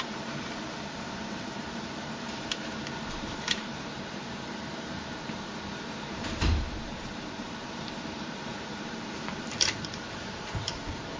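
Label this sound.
bicycle chain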